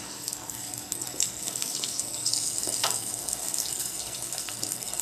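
Potato-semolina fingers deep-frying in hot oil in a kadai: a steady sizzle from the bubbling oil, with a few light clicks.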